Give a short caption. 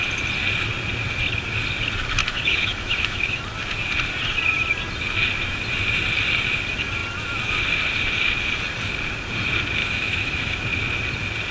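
Steady ride noise from a camera on a moving bicycle: low wind and road rumble, with a constant high-pitched whine.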